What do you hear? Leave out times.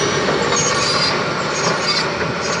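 A tractor pulling a no-till row-crop planter through stubble, with steady mechanical running and the rattle of the planter's row units and drive chains.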